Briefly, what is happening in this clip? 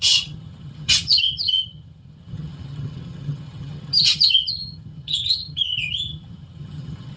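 Caged cucak ijo (green leafbird) singing.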